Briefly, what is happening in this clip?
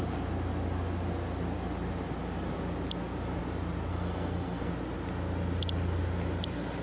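A steady low diesel hum from the large moored ferry's engines, running throughout. Over it, an Inspector+ Geiger counter chirps at scattered, irregular moments, a couple of dozen times. Each chirp is one detected count at a background level of about 0.1 µSv/h.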